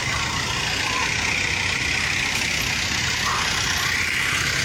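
Street traffic: vehicle engines running and driving past in a steady, continuous noise.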